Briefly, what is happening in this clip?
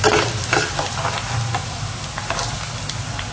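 Gram-flour sev frying in hot oil in a steel pan, a steady sizzle, with a perforated steel skimmer stirring the strands and clacking against the pan several times.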